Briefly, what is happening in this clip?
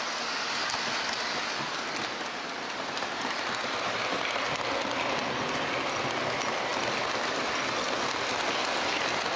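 MTH O-gauge model Amtrak Genesis passenger train running past on its track: a steady rushing, rattling noise of the metal wheels rolling on the rails.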